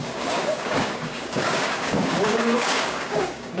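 Cardboard shipping box being pulled open and handled by hand: rustling cardboard with a couple of louder tearing rips. A small child makes short cooing, babbling sounds over it.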